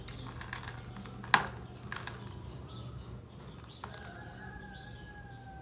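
Fingers crumbling potting soil off a succulent's root ball over a plastic tub: light rustling and small clicks, with one sharp click about one and a half seconds in. In the second half, a faint held tone lasts about two seconds, falling slightly in pitch.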